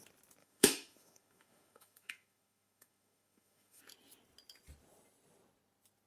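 Hand cutters snapping through thick orange high-voltage battery cable with one sharp, loud snap about a second in, followed by a few faint clicks and tool handling.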